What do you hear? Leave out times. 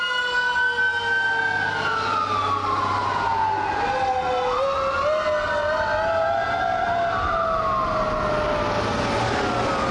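Fire apparatus sirens, a 2018 Spartan Gladiator fire engine's and a 2007 Ford F-550 brush truck's, wailing up and down and overlapping one another.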